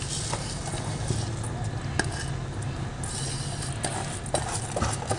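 Soaked rice being tipped and scraped by hand out of a steel bowl into a cooking pot: a hissing pour of wet grains at first, then scraping with a few light clinks of metal on metal.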